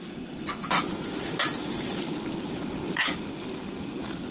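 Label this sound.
Dutch oven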